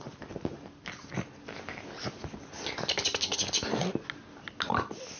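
Pug puppy play-biting and scuffling: snuffling, mouthing and scrabbling sounds with scattered clicks, busiest about two and a half to three and a half seconds in. Near the end come two short vocal sounds that rise and fall in pitch.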